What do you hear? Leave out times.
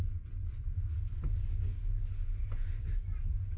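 Passenger train moving off slowly: a steady low rumble with wind on the microphone, and scattered short knocks at uneven intervals.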